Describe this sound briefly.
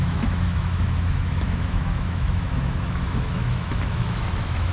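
Steady hum of road traffic.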